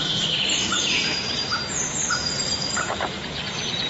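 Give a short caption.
Woodland songbirds singing.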